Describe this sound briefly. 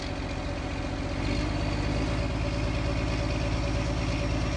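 Saurer 10DM truck's D4KT-M six-cylinder turbodiesel running, heard at the exhaust pipe.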